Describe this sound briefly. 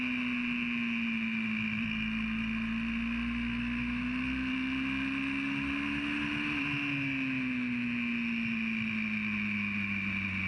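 Single-cylinder four-stroke 125cc pit bike engine running hard.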